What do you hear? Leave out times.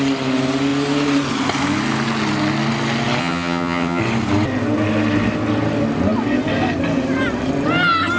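Engines of several small hatchback race cars revving and labouring on a muddy dirt track, their pitch rising and falling as the drivers work the throttle.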